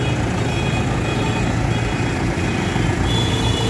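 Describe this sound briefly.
Mahindra 575 DI tractor's four-cylinder diesel engine running steadily under load as it tows a fully loaded brick trolley through roadside mud.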